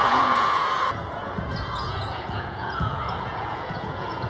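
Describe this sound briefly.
Basketball game sound in a reverberant gym: a ball being dribbled on the hardwood under the steady noise of a spectator crowd, which rises into cheers several times. The sound changes abruptly in a few places where clips are cut together.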